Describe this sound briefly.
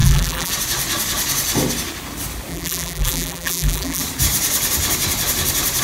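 A felt-tip marker scratching faintly across paper in quick repeated colouring strokes, with a few soft knocks in between.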